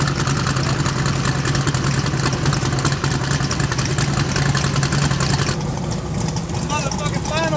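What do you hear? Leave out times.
A street drag car's engine revving hard through a tire-spinning burnout.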